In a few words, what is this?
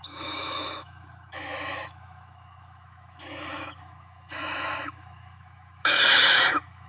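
barn owl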